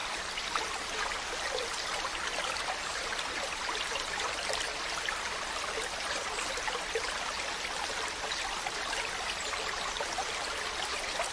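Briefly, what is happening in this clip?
Shallow water running over pebbles: a soft, steady trickle with tiny splashes scattered through it.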